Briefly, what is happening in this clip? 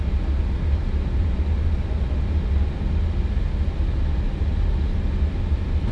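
Steady low rumble inside an Airbus A320's flight deck as it taxis after landing, the engines at idle.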